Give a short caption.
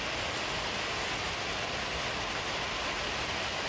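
Heavy rain falling steadily and splashing into standing water on a flooded paved car park.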